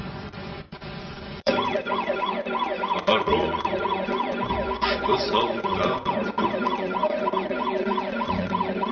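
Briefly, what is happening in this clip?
A vehicle engine running.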